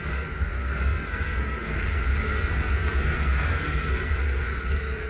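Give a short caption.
Snowmobile engine running at speed, heard from on the sled.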